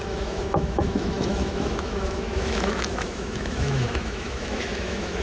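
Honeybees from a wild colony being cut out of a crawl space, buzzing steadily as a swarm. Two sharp knocks come about half a second in.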